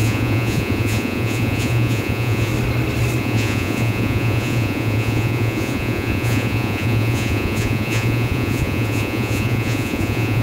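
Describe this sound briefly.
Fine Accoutrements World's Finest Razor, a double-edge safety razor, scraping through lathered stubble on the neck in short strokes.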